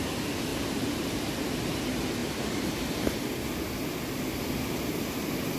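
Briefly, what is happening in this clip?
Steady rushing of water through a gorge.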